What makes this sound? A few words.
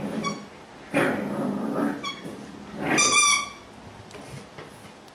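dog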